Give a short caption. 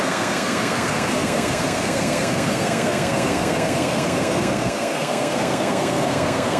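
Ocean surf at a beach break: waves breaking and washing ashore in a steady rush of noise, shifting abruptly a few times.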